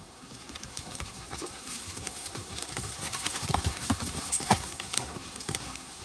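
Horse's hooves striking grassy ground in an irregular run of hoofbeats, louder and closer through the middle.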